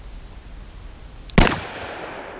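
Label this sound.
revolver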